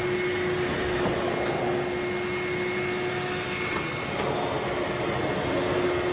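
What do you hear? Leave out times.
National Capsule bagless footstool vacuum cleaner running steadily, a constant motor whine over its suction rush, while its floor nozzle is pushed back and forth over carpet.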